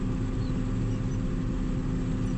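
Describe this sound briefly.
Combine harvester's diesel engine running at a constant speed, a steady hum that holds one pitch with no revving or breaks.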